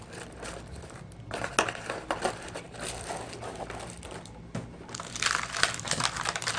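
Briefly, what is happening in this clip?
Packaging crinkling and rustling as it is handled while unboxing a tablet's accessories. It comes in three bursts, with a few sharp clicks among them.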